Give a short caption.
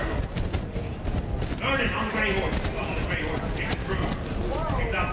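People talking indistinctly over a steady low rumble, with the hoofbeats of polo ponies galloping on grass.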